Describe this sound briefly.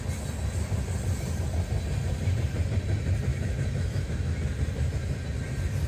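Tank cars of a long ethanol unit train rolling past.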